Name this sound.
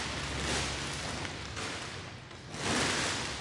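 plastic bag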